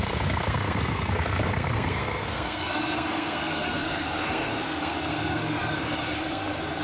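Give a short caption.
Electric drill running steadily as its twist bit bores into a tractor engine block, the metal chips being cut away. At times a steady motor whine sits over the cutting noise, and the sound shifts abruptly a few times.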